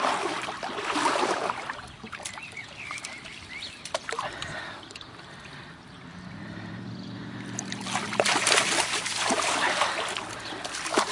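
Water splashing and sloshing around a landing net as a hooked trout is brought in, in bursts at the start and again in the second half. In the quieter middle a low droning hum swells and fades.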